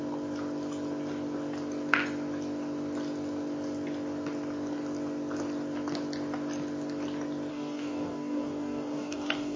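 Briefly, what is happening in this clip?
Two people eating fried pork cheek: occasional soft clicks and wet smacks from chewing and from chopsticks and fingers touching plastic plates, over a steady background hum.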